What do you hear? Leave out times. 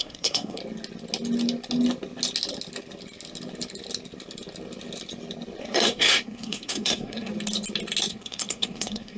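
Irregular sharp clicks and light metallic knocks from a UPS inverter's circuit board, heatsink and metal casing being handled with tools.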